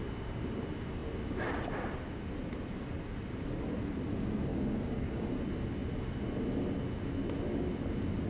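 Steady low background noise of a small room, with a few light clicks near the end.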